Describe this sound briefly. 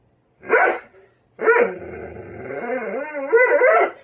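Female Doberman barking and yowling in an irregular string of loud calls, some short, some drawn out with a wavering pitch: an impatient demand for her breakfast, a tantrum.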